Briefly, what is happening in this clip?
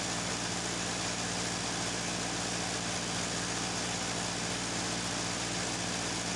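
Machinery running steadily: a constant, unchanging hum made of several steady tones over a noisy hiss.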